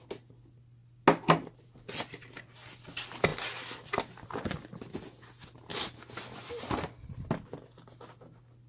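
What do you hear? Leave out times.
Cardboard packaging being cut open with a multitool knife blade and unpacked: irregular scraping, rustling and tearing of cardboard, with scattered clicks and a few sharp knocks.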